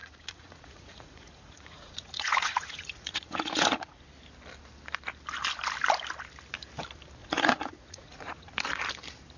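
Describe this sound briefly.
Shallow water sloshing and splashing in irregular short bursts, stirred by hands groping through mud and water for snails and crabs.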